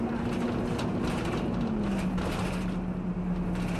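Inside a moving single-deck bus: steady engine and drivetrain drone, its note dropping a little about one and a half seconds in, with clicks and rattles from the cabin fittings.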